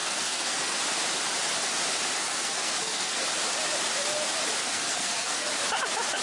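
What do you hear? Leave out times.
Steady rush of a small waterfall spilling down a rock face and running over stones.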